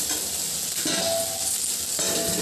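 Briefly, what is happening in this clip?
Eggplant pieces sizzling in oil in a kadai, with a metal spatula scraping and knocking against the pan several times as they are stirred.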